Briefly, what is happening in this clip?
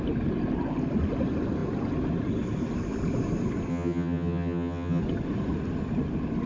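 Bathwater heard underwater, the way it sounds with the ears submerged in a filled bathtub: a steady, muffled low rumble that holds at the same level throughout.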